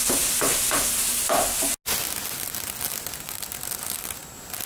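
Raw ground beef sizzling in a nonstick skillet while a wooden spatula breaks it up and stirs it, with several scraping knocks against the pan in the first two seconds. The sound cuts out for an instant about two seconds in, then the sizzle goes on quieter with faint crackling.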